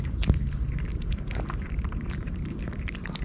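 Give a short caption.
Cats eating close up: a dense run of small crunches and smacks as they chew dry kibble and wet food from a plate.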